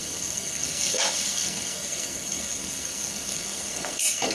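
Steady sizzle of food frying on a gas stove, with a short clink about a second in and a sharper knock of a metal pan near the end.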